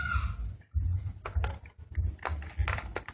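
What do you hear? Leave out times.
Stiff plastic blister packaging crackling and clicking in rapid irregular snaps as it is bent and pried open by hand, with dull handling thumps.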